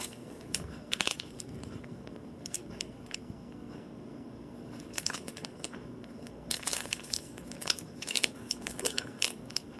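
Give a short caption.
Packaging being torn open and crinkled by hand as a new bicycle bottle holder is unpacked: irregular bursts of tearing and rustling.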